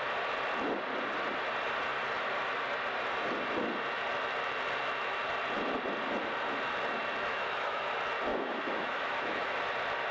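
Diamond DA40 light aircraft's engine and propeller running steadily, heard inside the cockpit in flight.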